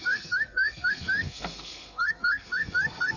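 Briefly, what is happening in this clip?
A person whistling a recall cue to a free-flying parrot, which helps the bird orient itself in flight.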